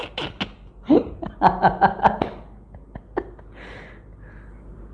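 Laughter in quick runs of short bursts, then a short breathy puff about four seconds in.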